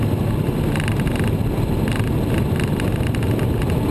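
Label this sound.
motorcycle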